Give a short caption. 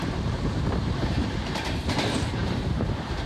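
Passenger train running, its wheels clattering over the rail joints, heard from inside the coach.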